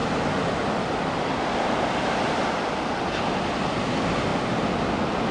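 Ocean surf washing steadily onto a beach, with some wind on the microphone.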